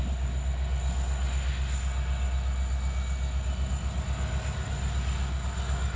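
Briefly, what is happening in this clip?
Diesel-electric freight locomotives, an EMD SD70MAC and an SD70ACe, working under power as they pull a coal train away.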